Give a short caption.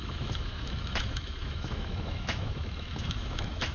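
Mountain bike rolling over a rough dirt trail: a steady low rumble of wind and tyre noise, with irregular sharp knocks and rattles from the bike jolting on the ground.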